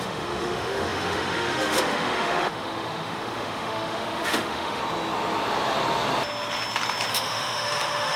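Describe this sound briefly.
Bakery workroom noise: a steady low machine hum with scattered knocks and clatter.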